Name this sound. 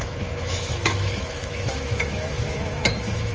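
cooking pot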